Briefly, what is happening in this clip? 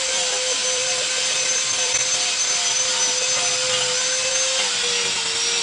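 Electric angle grinder with an abrasive disc sanding a wooden slat.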